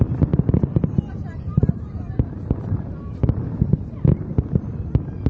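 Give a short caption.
Aerial fireworks display going off.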